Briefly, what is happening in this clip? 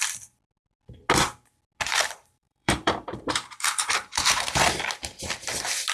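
Close-up handling of fabric zipper pouches and small objects on a desk: irregular rustling of cloth, zipper clicks and light knocks of items being set down.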